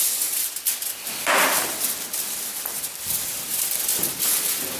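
Aluminum foil crinkling and rustling as a foil-lined cardboard box is handled and turned over, with a sharp knock about one and a half seconds in.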